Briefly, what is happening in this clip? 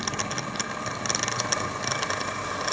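An OO-gauge model Class 08 diesel shunter running along the track with a steady whirr and light clicking and rattling.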